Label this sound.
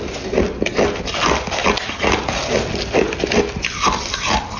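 ice chewing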